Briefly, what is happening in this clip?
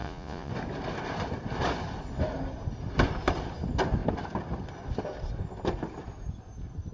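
Tandem-rotor CH-47 Chinook helicopter running on the ground as it breaks up.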